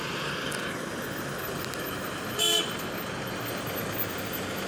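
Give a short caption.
Road traffic on a winding highway.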